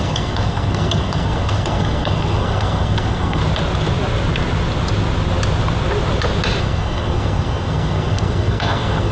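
Ratchet wrench clicking in scattered sharp ticks as bolts are run down and torqued, with a few louder clicks near the end, over a steady low hum.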